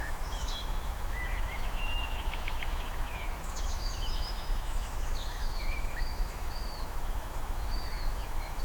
Soundscapes > Nature
Recorded 15:32 12/04/25 A saturday afternoon on a trail near the Korrö hostel. Some of the birds heard are: Mallards, seagulls, blackbirds, blue tits, great tits, robins and a wagtail. About 100m from the trail is a highway, and there’s also a river closeby but it’s not that audible. Zoom H5 recorder, track length cut otherwise unedited.